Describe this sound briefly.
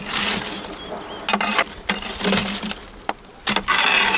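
Aluminium foil crinkling as it is wrapped and squeezed by hand around meat.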